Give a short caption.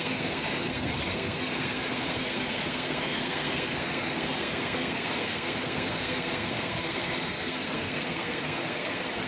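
Steady low mechanical hum over a constant hiss, with a higher hiss that swells and fades a few times.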